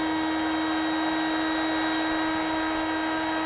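Electric heat gun running steadily: an even rush of blown air with a constant motor whine, as it shrinks heat-shrink tubing onto a threaded-rod-to-stepper-motor coupling.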